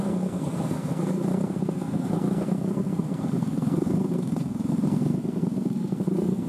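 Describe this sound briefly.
Light truck's diesel engine running steadily under a heavy load of oil palm fruit bunches as it drives along a dirt track.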